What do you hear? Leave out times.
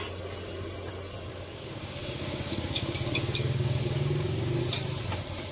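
Rice vermicelli and bean sprouts sizzling in a hot wok while a metal spatula stirs, scrapes and clanks against the pan.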